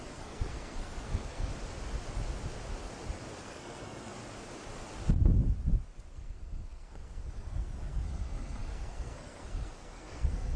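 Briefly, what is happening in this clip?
Wind buffeting the microphone outdoors: an uneven low rumble in gusts over a steady hiss.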